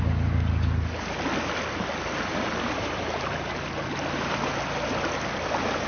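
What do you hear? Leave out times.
Swollen, fast-flowing floodwater rushing along a stream channel.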